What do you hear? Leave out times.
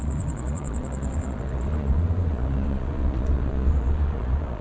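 Outdoor city ambience: a steady low rumble of road traffic and wind.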